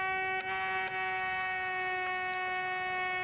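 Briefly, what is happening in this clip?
Pneumatic air scribe running with a steady high-pitched whine while cleaning rock matrix from a fossil tooth.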